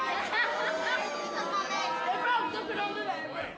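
Several people talking over one another in indistinct chatter.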